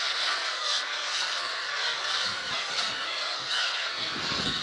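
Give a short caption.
A colony of black-tailed gulls calling: a dense chorus of many overlapping, cat-like mewing calls.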